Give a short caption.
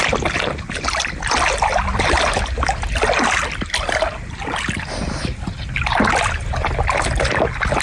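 Shallow lake water splashing and sloshing irregularly as a dog wades through it and dips its muzzle in.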